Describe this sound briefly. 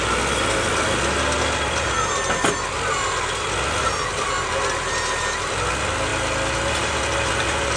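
Portable band sawmill's engine running steadily.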